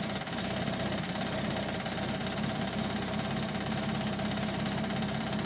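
1951 Willys Jeep engine running steadily, with a low, even pulse.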